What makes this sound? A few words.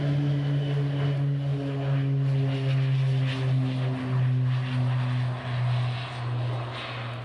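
turboprop aircraft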